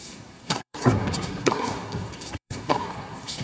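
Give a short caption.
Tennis rally.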